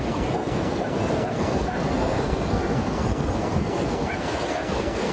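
Surf breaking on a sandy beach, a steady wash of whitewater, with wind buffeting the microphone.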